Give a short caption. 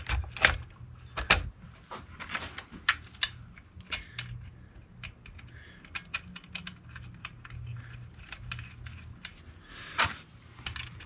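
Scattered light clicks, taps and rattles of a chainsaw's guide bar and chain being handled and fitted onto the saw.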